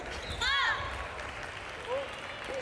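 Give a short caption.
A table tennis rally.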